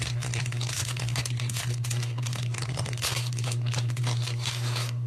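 Clear plastic bag crinkling and rustling as it is handled open and its contents are slid out, dying down about five seconds in. A steady low hum runs underneath.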